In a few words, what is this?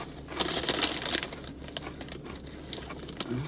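snack bag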